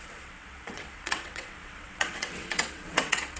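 Pliers clicking and scraping against a metal nut and clamp while a bolt on a child's tricycle push handle is tightened: irregular sharp clicks, coming in quick clusters from about a second in, with a dull low bump near the end.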